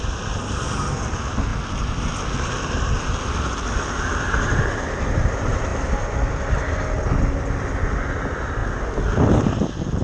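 Wind buffeting the camera microphone over the rumble of a Onewheel XR's treaded tyre rolling on a street, with traffic around it, swelling louder about nine and a half seconds in.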